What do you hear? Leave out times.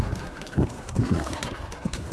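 Racing pigeons cooing around their loft, with many sharp wing claps and flapping as birds fly over and land.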